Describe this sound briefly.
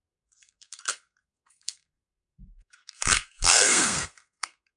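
Clear adhesive tape (Scotch tape) pulled off the roll with a loud tearing rip and cut on a dispenser's small metal teeth.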